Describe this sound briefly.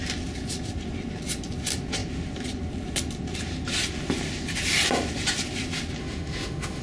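Foam wing halves being handled and pushed together on wooden skewer pins for a test fit: scattered light scrapes and rubs of foam on foam and on the bench top.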